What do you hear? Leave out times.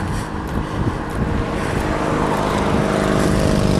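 A motor vehicle driving past on the street.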